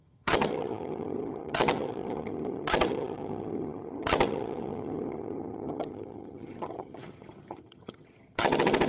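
UK vz.59 belt-fed machine gun in 7.62x54mmR firing full-auto. It fires four short bursts about a second apart, then a longer burst of about a second near the end, each followed by echo.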